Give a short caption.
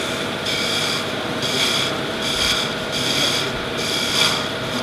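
Wood lathe running with a steady motor whine while a chisel cuts the spinning blackheart sassafras spindle.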